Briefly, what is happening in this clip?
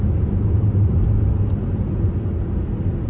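Car driving along a road, heard from inside the cabin: a steady low drone of engine and tyre noise that holds even throughout.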